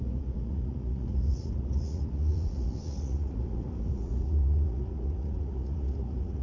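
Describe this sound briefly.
Steady low rumble of a car's engine and tyres heard from inside the cabin, rising and easing as the car moves through slow traffic, with a few sharp clicks and brief hisses.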